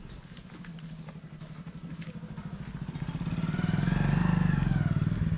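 Motorcycle engine running, growing louder over the last few seconds with its pitch rising and then falling as it peaks, as if passing close by.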